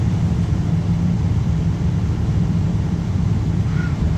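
Interior sound of a Volvo B10BLE single-deck bus with a ZF Ecomat automatic gearbox: the rear-mounted engine and driveline drone steadily and loudly inside the saloon.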